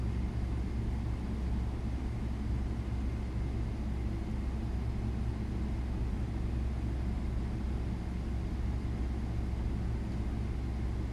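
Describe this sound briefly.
Steady low rumble inside the cabin of a Boeing 777-300ER on the ground.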